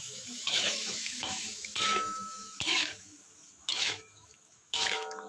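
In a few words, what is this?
spatula and wok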